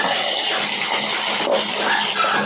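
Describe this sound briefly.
Pork belly deep-frying in hot oil in a lidded pot.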